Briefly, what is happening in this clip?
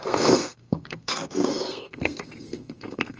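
Chopsticks clicking lightly against a plate while gathering tteokbokki rice cakes in thick sauce.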